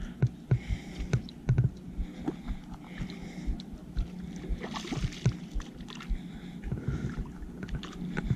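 Irregular clicks and knocks from a spinning rod and reel being handled and cranked while a hooked trout is reeled toward the bank.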